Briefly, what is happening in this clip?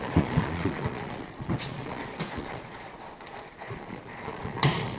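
Hoofbeats of a horse moving on soft arena sand: irregular muffled thuds.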